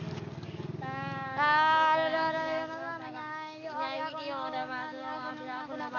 Maha Gandar Yone St, Mandalay, Myanmar (Birma) - little nuns go for alms
little nuns, orphan girls, go for alms near the big Mahagandayon monestary. people give food and money for them.